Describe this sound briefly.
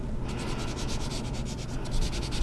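Sponge dauber rubbing across embossed paper, a run of irregular scratchy strokes with short pauses, as white craft ink is brushed lightly over the raised shells.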